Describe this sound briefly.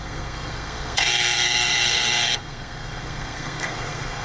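Cook-timer buzzer on a Blodgett Mark V convection oven, sounding as the timer knob is turned to zero.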